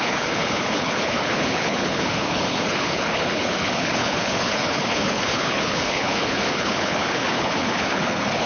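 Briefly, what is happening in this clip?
Heavy surf: waves breaking in rough sea, a steady wash of water noise.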